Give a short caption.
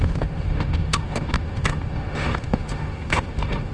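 Mouth noises of a ripe yellow mango being bitten into and eaten: scattered sharp clicks and wet smacks of chewing and sucking the soft flesh.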